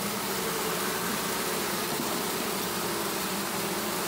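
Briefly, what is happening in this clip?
A honeybee swarm massed in a box, buzzing steadily with an even hum.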